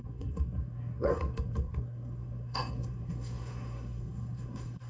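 A dog barks faintly once, about a second in, amid light clinks of a spoon against a ceramic bowl, with a sharper clink near the middle, over a steady low hum.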